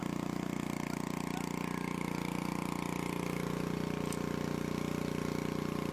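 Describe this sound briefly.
A vehicle engine idling with a steady, even hum.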